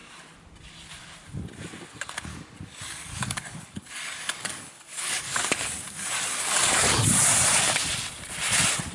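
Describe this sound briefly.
Skis carving and scraping on snow through a slalom course.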